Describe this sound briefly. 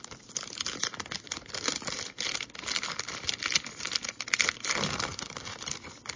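Foil wrapper of a trading-card pack being torn open and crumpled by hand.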